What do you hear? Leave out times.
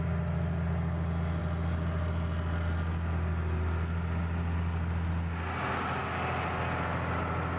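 Schlüter Eurotrac 1700 LS tractor's diesel engine running steadily as it pulls a three-tine subsoiler through the ground.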